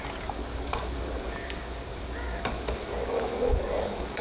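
Wood cooking fire crackling, with a few sharp isolated pops over a steady low rumble.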